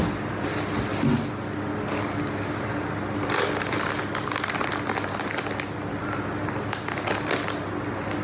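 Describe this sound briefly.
Groceries being handled: plastic bags rustling and items knocking as they are moved, in several short bouts.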